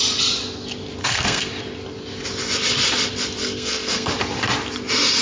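Kittens scrabbling at and inside a cardboard box: scratching and rustling on the cardboard, with one short, loud noisy burst about a second in, and busier scratching in the second half.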